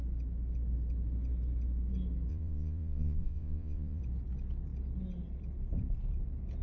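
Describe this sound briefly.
Road noise inside a moving car's cabin: a steady low rumble of engine and tyres at cruising speed, with faint scattered clicks.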